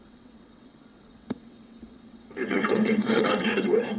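Hiss of an old radio broadcast recording during a pause, with a single click about one and a half seconds in. About two and a half seconds in, a loud, garbled voice comes back in.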